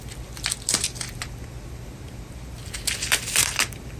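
Small clear plastic zip-lock bags of resin diamond-painting drills crinkling faintly as they are handled, in a few short scattered crackles with a closer run of them near the end.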